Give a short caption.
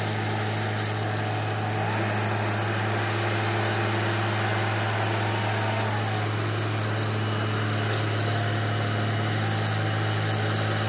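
Truck-mounted borewell drilling rig's engine running steadily, a constant low drone that does not change pitch.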